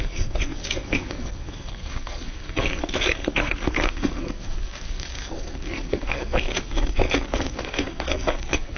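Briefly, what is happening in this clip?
Close-miked eating sounds of a person chewing soft pancakes: many small wet clicks and crackles of the mouth, coming in uneven clusters.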